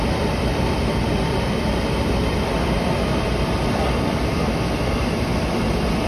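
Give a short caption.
Kice multi-aspirator running: its suction fan and the air rushing through the column and cyclone make a steady noise as a sample of plastic pellets with calcium carbonate dust is fed through for air separation.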